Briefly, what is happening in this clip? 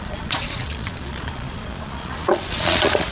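A hammer striking a large block of ice: about a dozen sharp chopping blows at uneven intervals as chunks are split off.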